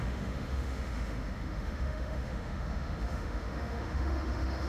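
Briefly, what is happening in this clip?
Bombardier Flexity 2 tram passing close by on street track: a steady low rumble of wheels on rail with a humming tone from its electric drive.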